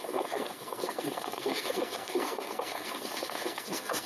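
A litter of puppies feeding, giving a quick, uneven run of small squeaks, grunts and suckling smacks.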